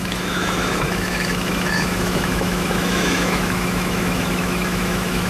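Steady low hum over a faint, even hiss: background noise with no distinct events.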